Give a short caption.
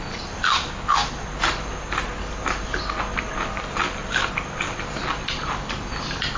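Close-up mouth sounds of a person eating rice and dried salted fish by hand.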